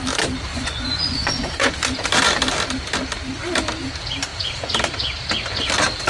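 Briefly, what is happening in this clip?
Woven bamboo door and its bamboo frame knocking and rattling as it is pulled shut and fastened by hand, with birds chirping.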